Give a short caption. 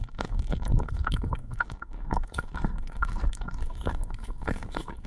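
Slime being squished and kneaded close to the microphones.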